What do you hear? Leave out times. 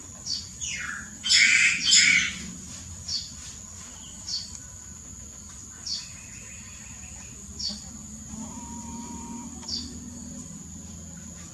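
Birds chirping over a steady, high insect drone.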